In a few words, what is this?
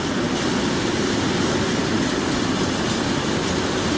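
freight train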